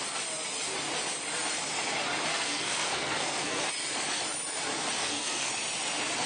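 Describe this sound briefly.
Long container freight train rolling steadily past, its wheels on the rails making a continuous noise.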